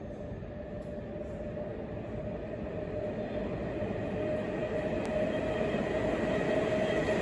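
R62A subway train approaching through the tunnel: a rumble that grows steadily louder, with a steady tone running over it.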